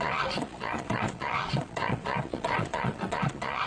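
Forward scratch on a vinyl turntable: the record is pushed forward in short strokes, about four a second, and the crossfader cuts off each pull-back so that only the forward sweeps of the sample are heard.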